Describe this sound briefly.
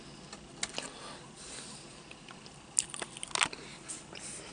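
Close-miked chewing of a fried hush puppy, with sharp mouth clicks scattered throughout.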